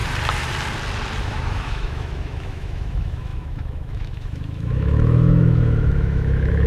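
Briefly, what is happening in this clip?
Exhaust of a straight-piped 2017 Ford Focus ST, with its 2.0-litre turbocharged four-cylinder, driving nearby.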